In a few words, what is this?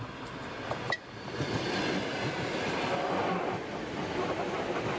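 electric train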